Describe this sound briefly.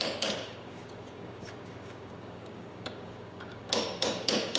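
Hammer tapping a steel punch against a snapped-off, rust-seized piece in a ratchet head held in a bench vise, metal striking metal to drive the broken stub out.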